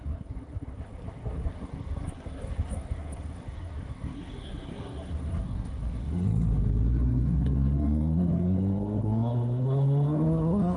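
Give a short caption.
A car engine accelerating hard past the camera in city traffic.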